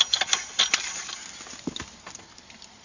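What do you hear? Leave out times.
Irregular metallic clicks and clinks from the bar, vise and red-hot Damascus billet as the billet is twisted.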